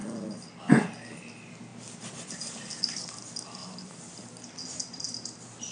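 A dog barks twice in short sharp barks about a second apart. Fainter scratchy sounds follow.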